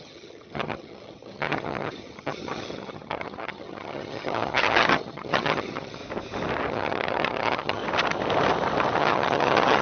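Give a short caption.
A snowboard sliding and scraping over packed snow, with wind rushing past the camera. It starts with scattered short scrapes.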